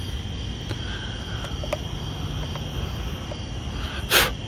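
Crickets chirping steadily over a low background rumble, with a short puff of noise about four seconds in.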